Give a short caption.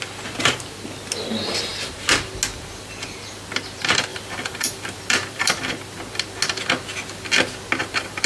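Irregular clicks, taps and light knocks of plastic and metal parts as a Toshiba Satellite C660D laptop's motherboard is unscrewed and worked loose from its chassis by hand, over a faint steady hum.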